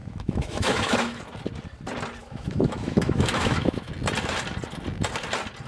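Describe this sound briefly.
Recoil starter on an old snowblower's small engine pulled several times in a row, each pull a rasping rope whirr as the engine turns over without catching. The owner suspects a lack of spark.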